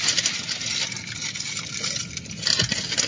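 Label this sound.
food wrapper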